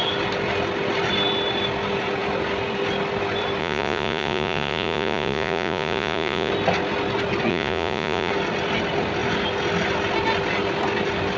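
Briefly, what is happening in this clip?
Monkey hoist's 5.5 hp electric motor running steadily under load with a constant hum, winding in the steel cable to haul a trolley of sand up.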